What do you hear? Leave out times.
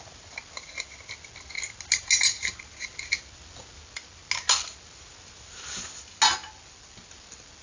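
Small hard plastic miniature pieces clicking and tapping as they are handled and set down on cardboard boxes. The clicks are scattered.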